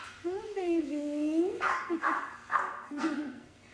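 Excited dog greeting its owners: a long wavering whining howl, then a few short sharp barks.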